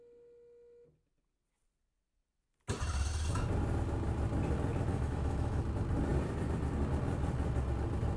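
A steady beep for about two seconds. Then, about two and a half seconds in, the Ski-Doo snowmobile's engine electric-starts at once and keeps running. It is a strong cold start at about minus 20 on a lithium battery left uncharged for over a year.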